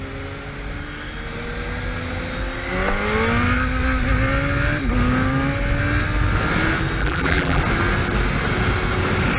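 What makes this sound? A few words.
motorcycle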